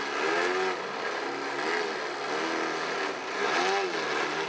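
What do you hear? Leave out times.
The 120cc Desert Aircraft twin-cylinder two-stroke gas engines of two EG Aircraft Slick 540 radio-control aerobatic planes running together in flight. Their pitch swings up and down continuously as the throttles and the planes' passes change.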